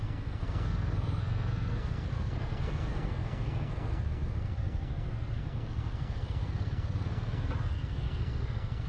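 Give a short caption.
KTM 250 Duke motorcycle's single-cylinder engine running at low revs in stop-and-go traffic.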